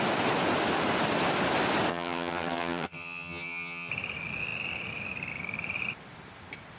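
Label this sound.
creek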